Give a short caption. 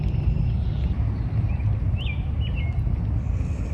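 Outdoor ambience: a steady low rumble of wind on the microphone, with faint, short, high bird chirps scattered throughout.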